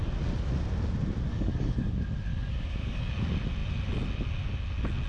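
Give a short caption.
Wind rushing over the microphone of a cyclist riding at speed.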